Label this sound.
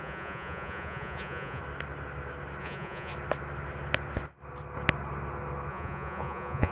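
engine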